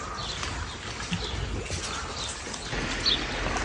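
Footsteps of a walker on a path, soft irregular steps, over outdoor ambience with a few faint bird chirps.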